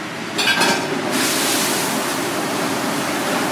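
Liquid being poured into a stainless steel pot of dry chili-powder seasoning, a steady rushing splash that starts about a second in. It comes after a few light scrapes of a silicone spoon against the pot.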